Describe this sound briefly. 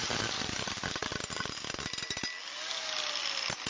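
Angle grinder with a sanding disc working the steel of a cleaver blade, its motor pitch rising and falling over and over as it is pressed along the blade.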